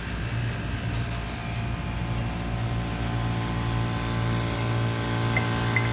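A motor running steadily, a constant hum of unchanging pitch.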